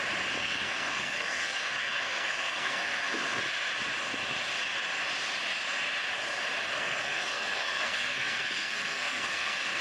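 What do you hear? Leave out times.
Jet airliner turbofan engines running at taxi power, a steady whine over a rushing hiss.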